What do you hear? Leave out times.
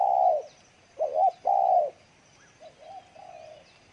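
Spotted dove cooing in the soft, repeated "gù" call. Spaced coos come first.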